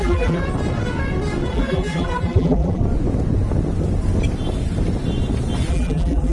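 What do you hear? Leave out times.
Private bus running along the road, heard from inside: a steady low engine and road rumble.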